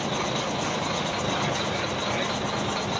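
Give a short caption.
Diesel engine of a wheel loader running steadily at close range, a continuous low engine hum over a broad rumble.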